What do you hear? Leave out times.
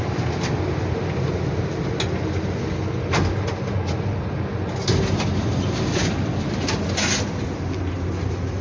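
Steady low rumble and hum inside a passenger railcar.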